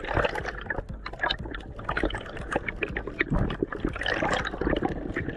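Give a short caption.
Water heard underwater.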